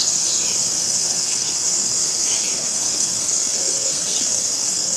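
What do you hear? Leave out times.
Steady high-pitched drone of singing insects such as crickets.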